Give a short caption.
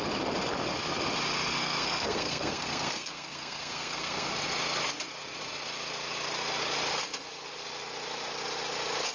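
Small petrol engine of a Groundsman TMC48 turf cutter running steadily.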